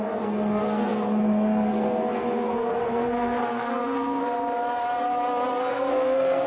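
Ferrari FXX-series V12 track car at speed, its engine note a steady high-pitched scream that climbs gradually in pitch as it accelerates away.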